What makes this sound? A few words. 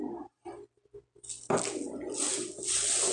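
plastic bag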